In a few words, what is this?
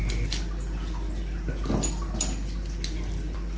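battery compartment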